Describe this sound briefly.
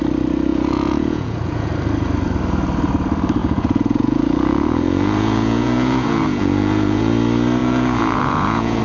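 Honda XLR250 enduro motorcycle's single-cylinder four-stroke engine under way, climbing in pitch as it revs through the gears and dropping at each shift.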